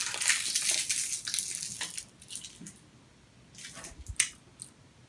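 Plastic wrapper of a hard boiled sweet crinkling for about three seconds as it is unwrapped, then a few short wet clicks and smacks as the sweet is sucked.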